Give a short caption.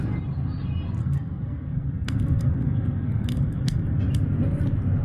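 Scattered small clicks and scratches of a string-wrapped round firecracker being turned and handled in the fingers, over a steady low background rumble.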